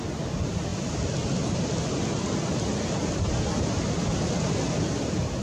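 Steady wind noise on the microphone: an even rushing hiss with low rumble and a few soft low bumps.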